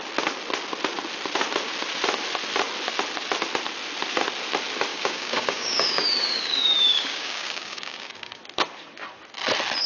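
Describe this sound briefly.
Fireworks display.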